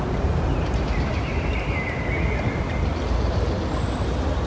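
Steady outdoor background noise with a low rumble, like distant traffic or wind on the microphone, and faint bird chirps about a second or two in.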